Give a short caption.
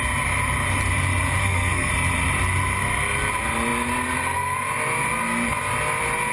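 Racing motorcycle engine at full throttle, its pitch climbing in repeated runs and dropping between them as it shifts up through the gears and slows for corners.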